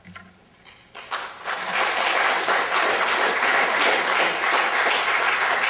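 Audience applause that starts about a second in, after a short pause, holds steady, and dies down near the end.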